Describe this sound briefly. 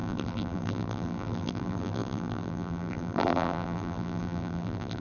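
Cats crunching dry kibble, faint scattered crunches over steady low background noise.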